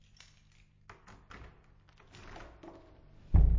Sound effects > Objects / House appliances
House Keys
Opening and closing a door of my apartment with my keys.
close, closing, door, door-close, door-open, foley, house-keys, key-jingling, key-rattle, keys, latch, lock, locking, metal-click, open, opening, shut, turning-key, unlock, unlocking